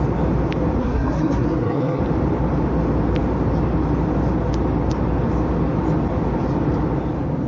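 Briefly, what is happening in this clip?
Airbus A321 cabin noise in cruise: a steady, low-pitched rush of jet engines and airflow, with a few faint ticks.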